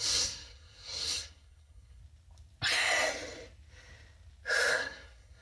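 A man breathing hard and sighing, about five heavy breaths, while catching his breath from exhaustion between sets of push-ups.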